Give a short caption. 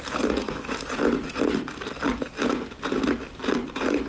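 Clear ice cubes being crunched and chewed in the mouth.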